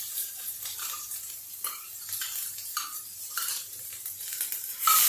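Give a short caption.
Light taps and scrapes as onion, coconut and garlic masala paste is knocked out of a steel cup into hot oil.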